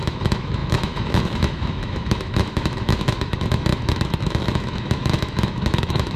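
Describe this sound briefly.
Mascletà: a dense, unbroken barrage of gunpowder firecrackers (masclets) going off in rapid succession, one crack piling on the next with no pause.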